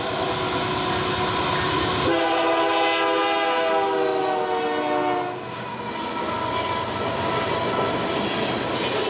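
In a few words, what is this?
train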